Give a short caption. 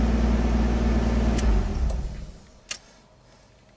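An R32 Skyline's engine running.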